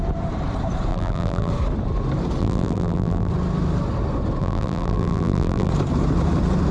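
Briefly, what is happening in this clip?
Kart engine running hard on a lap.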